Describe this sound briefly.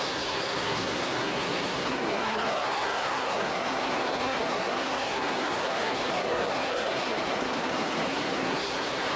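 Loud, steady rush of wind buffeting the camera microphone during a tandem skydive freefall.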